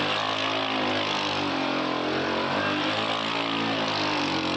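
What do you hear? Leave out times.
Quad bike (ATV) engine running under a rider's throttle.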